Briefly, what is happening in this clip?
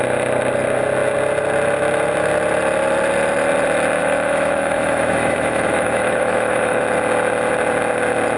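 Motorcycle engine running steadily at cruising speed, heard from the rider's own bike.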